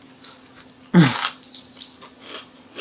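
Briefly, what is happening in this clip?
A fried onion ring being bitten and chewed.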